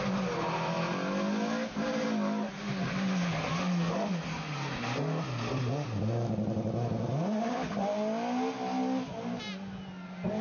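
BMW E30 M3 Group A rally car's S14 four-cylinder engine revving hard as the car drives off, its pitch rising and falling again and again with throttle blips and gear changes, with a long climb about seven and a half seconds in.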